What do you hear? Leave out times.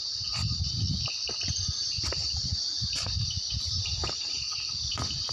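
A cricket chorus trilling in a steady, high, even band. Under it are irregular low thumps and a few sharp clicks.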